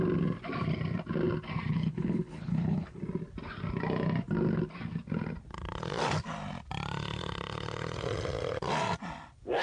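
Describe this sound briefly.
A big cat calling.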